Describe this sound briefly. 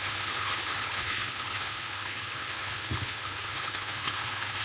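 Bok choy and mushrooms sizzling steadily in a hot wok as they are stir-fried with a spatula.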